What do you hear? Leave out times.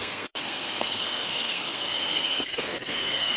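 Common kingfisher giving short, high-pitched calls.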